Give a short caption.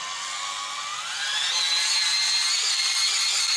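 Electric outboard motor of an RC model speedboat whining.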